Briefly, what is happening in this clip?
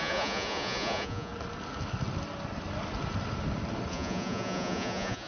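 Field sound from several short cuts, mostly loud rushing noise.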